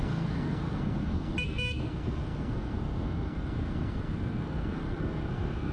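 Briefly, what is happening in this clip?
Steady engine and wind noise of a motor vehicle travelling along a road.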